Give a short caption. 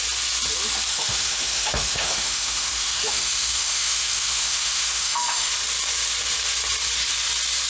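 Strips of beef sizzling steadily in hot olive oil in a cast-iron pan as they brown, stirred with a wooden spoon.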